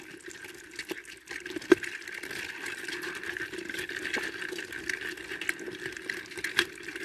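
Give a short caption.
A bucket full of live crawfish crawling over one another in a plastic bucket: a steady crackling rustle full of small clicks.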